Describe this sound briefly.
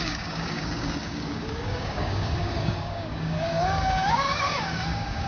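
Electric RC rigger boat running at high speed on a 6S battery.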